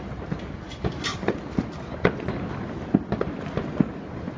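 Aerial firework shells bursting in a display: a run of irregularly spaced sharp bangs and pops, the loudest about three and four seconds in, over a continuous rumble.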